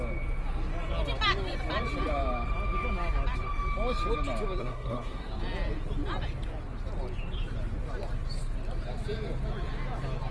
Many elderly people gathered to chat and play cards, Binaural recordings, Zoom H6+ Soundman OKM II
Shanghai, China, 2 December 2013, ~14:00